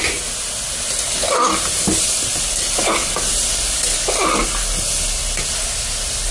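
Metal spatula scraping and stirring vegetables in an aluminium pressure cooker, several strokes over the steady sizzle of potatoes, soya chunks, onion and tomato frying in ghee. The loudest scrape comes about one and a half seconds in.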